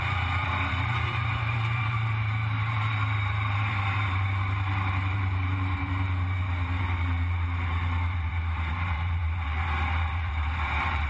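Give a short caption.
Sandrail's engine running steadily while driving on the road, heard from on board the open buggy.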